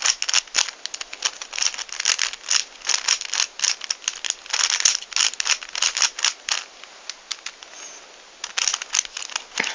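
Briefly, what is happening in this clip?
Plastic Dayan 3x3 speed cube being turned fast by hand: its layers clicking and clacking in quick runs, broken by a few short pauses.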